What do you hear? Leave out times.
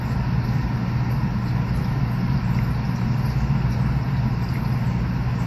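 Steady low hum of running aquarium equipment, with a faint even hiss over it and no distinct events.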